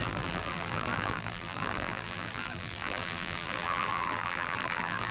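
Wind buffeting the phone's microphone aboard a motorboat under way, over the rush of water against the hull. A louder rushing hiss swells from about three and a half seconds in.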